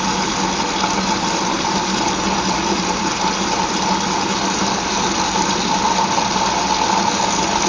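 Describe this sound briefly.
Whirlpool front-loading washing machine starting a rinse cycle: water rushes steadily into the drum through the inlet valve with a steady hum, starting suddenly.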